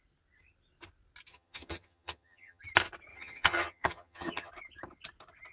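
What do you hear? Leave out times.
Metalworking at a bench vise: three runs of rapid, evenly spaced strokes on a small steel part.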